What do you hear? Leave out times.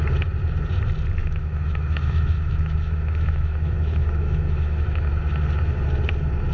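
Steady heavy wind rumble on the microphone of a camera moving at road speed, with a motor vehicle's engine running underneath.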